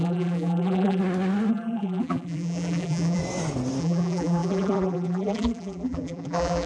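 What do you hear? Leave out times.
Rally2 rally cars' turbocharged four-cylinder engines at full stage pace on gravel, the engine note rising and falling quickly through gear shifts and lifts, with gravel and tyre noise.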